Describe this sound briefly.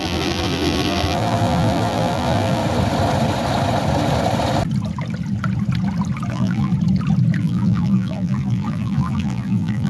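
A few crisp cuts of a knife through raw potato on a wooden board.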